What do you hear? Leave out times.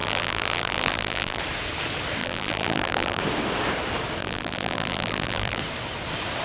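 Ocean waves washing on the shore, a steady rush of surf that swells louder and fades back several times.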